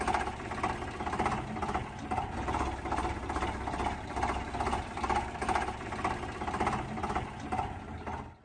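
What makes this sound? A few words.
tractor engine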